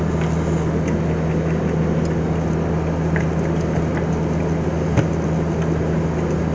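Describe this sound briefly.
A steady low electrical hum.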